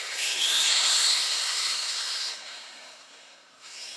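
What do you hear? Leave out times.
Tamiya TT-01 electric RC car with a Tamiya Light-Tune brushed motor running laps on asphalt. The whine of the motor and gears rises steeply in pitch each time it accelerates.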